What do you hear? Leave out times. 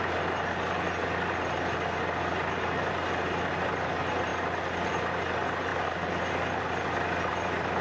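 Borewell drilling rig running steadily, its engine noise mixed with a constant rush of water and mud slurry blowing out of the borehole.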